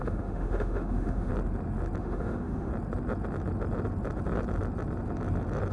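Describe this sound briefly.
Car driving, heard from inside the cabin: a steady rumble of tyres and engine with scattered knocks and rattles.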